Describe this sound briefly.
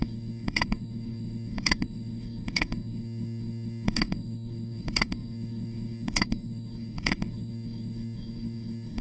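Computer mouse clicking about twenty times at uneven intervals, often in quick pairs, over a steady high-pitched tone.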